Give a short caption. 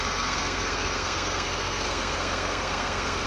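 John Deere tractor's diesel engine running steadily close by.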